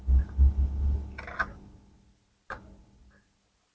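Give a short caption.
Small handling noises on a repair bench as tools and the board are worked.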